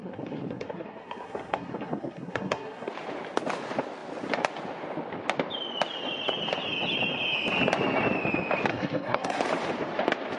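Widespread fireworks going off across a city: a continuous mix of near and distant bangs and crackling from rockets and firecrackers. About five and a half seconds in, one firework gives a long falling whistle lasting some three seconds.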